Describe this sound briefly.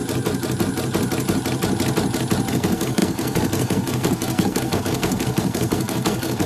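Elnoss embroidery machine stitching at speed on a test run after its rotary hook was replaced: a rapid, even clatter of needle strokes that holds steady throughout.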